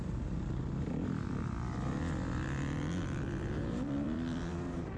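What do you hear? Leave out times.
Motocross bike engine revving hard and easing off again and again.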